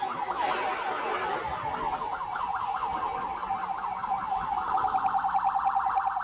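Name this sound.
siren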